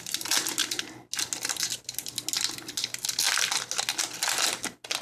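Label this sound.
foil wrapper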